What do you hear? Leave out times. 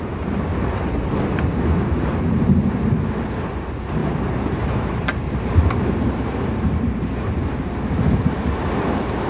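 Steady rush of heavy rain and storm wind, with wind buffeting the microphone and a low rumble of road traffic underneath.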